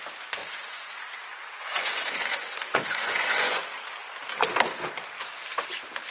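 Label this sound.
handling noise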